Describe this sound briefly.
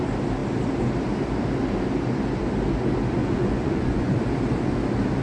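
Ocean surf breaking offshore, a steady low rushing roar with no single wave crash standing out.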